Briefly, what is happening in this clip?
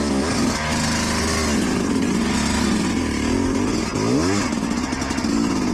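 Dirt bike engine revving up and down over and over, the throttle opened and closed in quick bursts.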